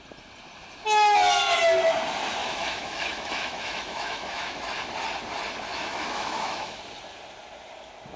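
Renfe Class 130 Alvia passenger train sounding its horn for about a second as it approaches, the horn's pitch dropping as it reaches the listener, then rushing past at speed with a rhythmic clatter of wheels over the rail joints that fades about six and a half seconds in.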